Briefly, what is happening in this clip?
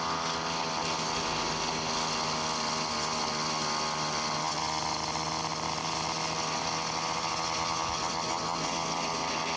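Small motorbike engine running steadily at cruising speed under the rider.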